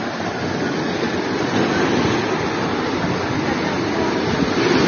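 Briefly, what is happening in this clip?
Storm surf on the Black Sea: waves breaking and washing over a rocky shore as a steady rush of water.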